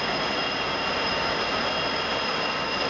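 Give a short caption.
Several BNSF diesel-electric freight locomotives, GE and EMD SD70MAC units, rolling slowly past with engines running and wheels rumbling on the rails.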